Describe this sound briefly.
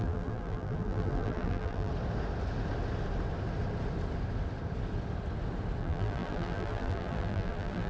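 Steady rumble of the passenger ship Sabuk Nusantara 71 under way, its engine drone mixed with wind and water noise on deck, unchanging throughout.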